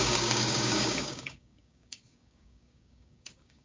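Singer electric sewing machine running steadily as a seam is stitched, stopping about one and a half seconds in. A couple of faint clicks follow as the fabric is handled.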